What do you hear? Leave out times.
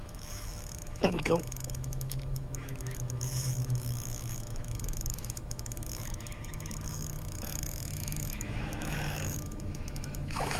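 Fishing reel clicking and ratcheting while a hooked redfish is fought.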